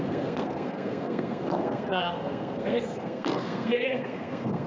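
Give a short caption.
Padel ball being struck by solid padel rackets and bouncing during a rally.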